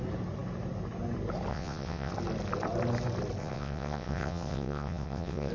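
Lentil kuzhambu bubbling in the pan, with many small pops and crackles over a steady low hum.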